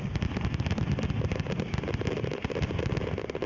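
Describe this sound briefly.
A batteria alla sanseverese fireworks battery.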